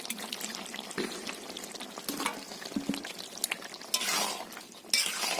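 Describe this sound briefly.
A spoon stirring thick, sticky jujube-and-mango pickle in a pan on the heat, with repeated clicks and scrapes of the spoon against the pan over a light sizzle of the syrup.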